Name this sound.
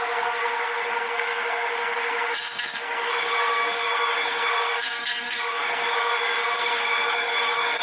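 metal handling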